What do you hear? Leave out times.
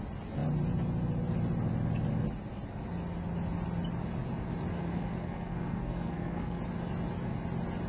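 Diesel engine of a Freightliner semi truck running at road speed, heard from inside the cab over steady rain and tyre noise on a wet highway.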